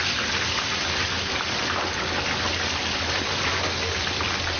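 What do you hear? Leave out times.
Whole squid deep-frying in a vat of hot oil: a steady, dense sizzle of bubbling oil, with a low hum underneath.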